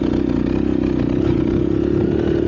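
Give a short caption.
Honda CRF150L single-cylinder four-stroke trail bike engine running steadily while pulling uphill on a dirt trail.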